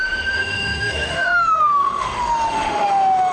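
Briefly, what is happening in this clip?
Vehicle siren wailing slowly.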